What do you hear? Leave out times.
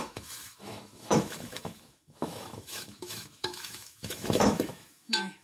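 A spoon stirring and scraping in a mixing bowl, creaming butter, peanut butter and sugar.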